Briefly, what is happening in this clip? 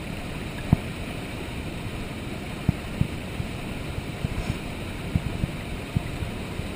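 Steady rush of a shallow, rocky river flowing around the wader, with scattered short knocks and thumps throughout.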